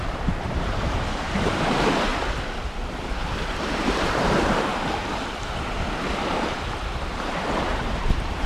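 Small waves washing onto a sandy beach in swells, with wind rumbling on the microphone.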